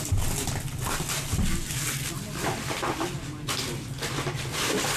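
Cellophane shrink wrap crinkling as it is peeled and torn off a trading card box, with a sharp snap at the start and a couple of soft knocks as the box is handled.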